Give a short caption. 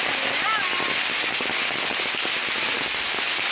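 Heavy tropical downpour.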